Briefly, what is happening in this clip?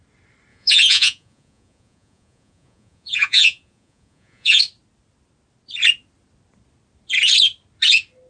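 Budgerigar chirping.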